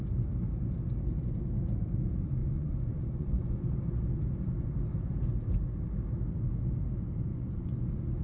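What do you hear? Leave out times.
Car driving on the road: a steady low rumble of engine and tyres.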